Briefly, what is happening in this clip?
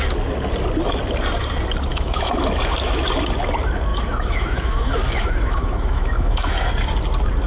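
Steady rush of river water, with sloshing and a few brief, sharper splashes.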